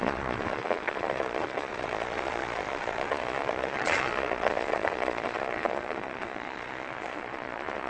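Hoverboard wheels rolling over a block-paved car park floor: a steady rumble with many small clicks and rattles, louder in the middle, with a sharper clatter about four seconds in.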